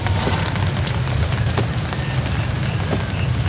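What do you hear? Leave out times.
Light rain pattering steadily, with scattered small taps and clicks.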